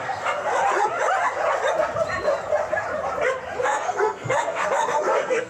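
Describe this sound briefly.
A litter of young puppies yapping together, a steady stream of many short, high, overlapping yips and barks.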